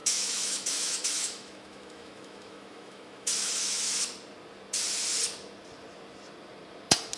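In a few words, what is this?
spray gun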